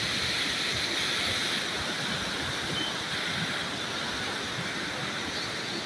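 Brown floodwater of the Sutlej River pouring through the gates of a barrage: a steady rushing of water.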